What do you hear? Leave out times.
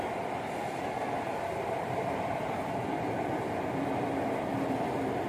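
Mumbai Metro train running, heard from inside the carriage as a steady, even noise.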